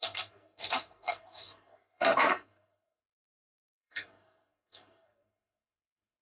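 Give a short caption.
A chef's knife cutting through a partly frozen quail on a wooden cutting board, and the bird being pressed flat: a run of short knocks and crunches of blade, bone and board.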